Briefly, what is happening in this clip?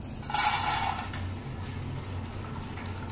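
A few light clinks of bowl and spoon.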